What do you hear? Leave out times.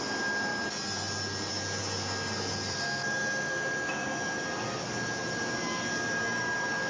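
Steady whirring noise of foundry machinery with a constant high whine.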